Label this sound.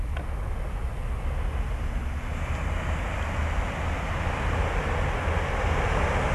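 wind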